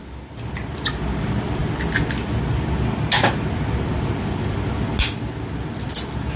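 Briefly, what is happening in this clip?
Eggs being cracked and dropped into a plastic bowl: a few sharp cracks, two of them loud, and fainter small clicks over a steady low hum.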